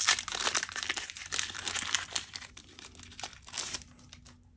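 Foil booster pack wrapper crinkling as it is handled and opened, dense crackling for about three seconds that thins to a few light clicks near the end.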